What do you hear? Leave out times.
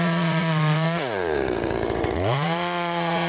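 Oleo-Mac 952 chainsaw, a 51.7 cc two-stroke with a 45 cm Oregon bar and 21LPX chain, running at full throttle while cutting through a stump, its note sagging a little as the chain bites into the wood.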